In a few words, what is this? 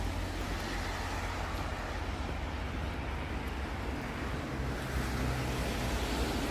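ambient noise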